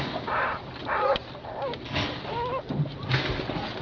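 Newborn puppies whimpering and squeaking in short, rising-and-falling cries several times, among bursts of noise.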